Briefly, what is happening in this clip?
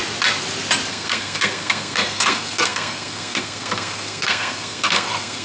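Diced tofu frying in a large round pan with a steady sizzle.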